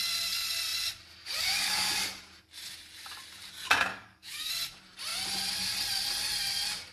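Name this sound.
robot motor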